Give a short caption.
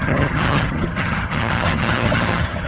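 Wind buffeting the microphone over the rush of water while windfoiling, swelling and easing, with a few short impacts.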